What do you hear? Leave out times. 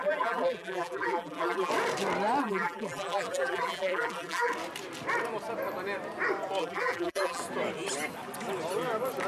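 Dobermans barking repeatedly, the barks overlapping with steady crowd chatter.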